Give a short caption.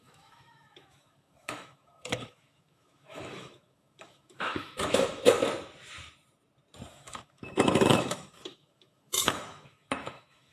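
Kitchen utensils and cookware clinking and clattering in scattered bursts.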